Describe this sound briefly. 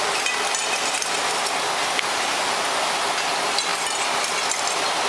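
Glass vial forming machine running: a steady hiss from its rows of gas burner flames heating the glass tubing, with light clicks and clinks from the machine's moving heads.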